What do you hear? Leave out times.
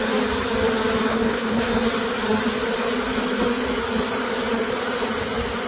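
A honey bee swarm pouring out of a hive entrance: the wings of thousands of bees make a dense, steady hum with a low drone and a higher overtone, close to the microphone.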